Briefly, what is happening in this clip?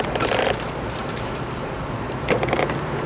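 A kitten's paws and claws moving on a soft blanket: quiet fabric rustling with scattered small taps and scratches at irregular moments.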